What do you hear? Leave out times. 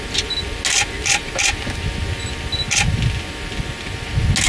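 Camera shutters clicking, single frames and short quick bursts at irregular intervals, over a soft low rumble.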